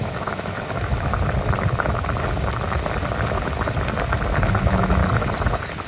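Soupy curry boiling hard in a steel kadai: a steady, dense bubbling made of many small pops.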